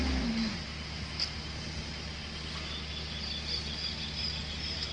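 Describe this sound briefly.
Engine of a rail-mounted aerial work platform running steadily.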